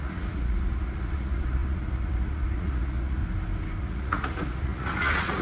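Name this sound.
machine hum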